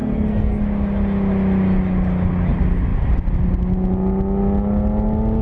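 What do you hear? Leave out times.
Modified Infiniti G37xs 3.7-litre V6 exhaust (resonated test pipes and Ark Grip cat-back) heard from outside the moving car, under heavy wind and road rumble.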